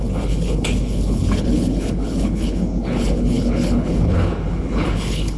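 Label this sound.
rubbing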